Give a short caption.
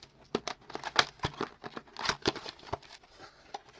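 A cardboard trading-card mini box being handled and opened by hand: irregular crinkles, taps and sharp clicks of cardboard and wrapper.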